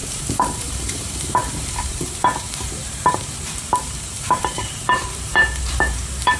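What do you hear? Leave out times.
A wooden spatula scrapes shredded boiled chicken off a plate into a hot kadai of onion masala. About a dozen sharp, irregularly spaced knocks ring out as the spatula strikes the plate, over a faint steady sizzle.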